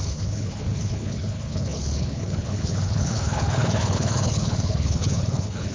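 Low rumble of a motor vehicle engine that swells louder for a couple of seconds midway, as if passing close, with faint high chirps above it.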